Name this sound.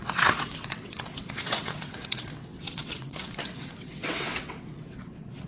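card pack wrapper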